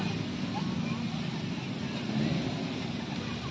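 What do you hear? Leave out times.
Busy outdoor park ambience: a steady mix of distant voices and chatter, children among them, over continuous road traffic.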